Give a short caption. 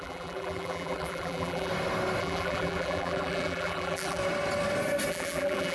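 Long freight train of covered hopper wagons rolling past.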